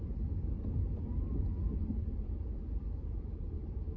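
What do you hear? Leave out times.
Steady low rumble of a car's engine and tyres on a wet road, heard from inside the cabin while driving.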